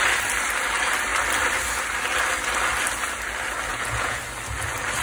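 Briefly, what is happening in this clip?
Aglio olio spaghetti with chamnamul (Korean wild parsley) sizzling in oil in a frying pan as it is tossed with tongs.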